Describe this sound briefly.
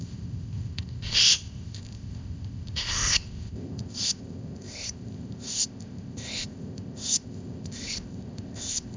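Swiss Army knife blade stroked freehand along the rod of a Victorinox 2-in-1 sharpener.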